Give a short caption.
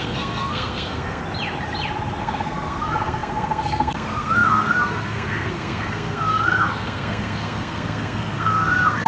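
A myna calling.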